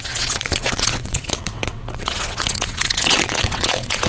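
Foil booster-pack wrapper crinkling as it is handled and torn open, an irregular run of crackles with louder crunches about a second in and again past the three-second mark.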